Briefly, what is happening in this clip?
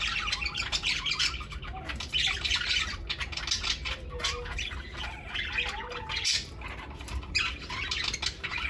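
Pet budgerigars chattering in a cage.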